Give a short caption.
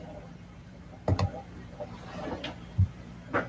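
Computer keyboard being typed on: irregular clicks and taps, some in quick little runs, over a faint steady electrical hum.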